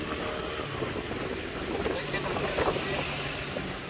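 Motorcycle engine running at low speed, with wind noise on the microphone.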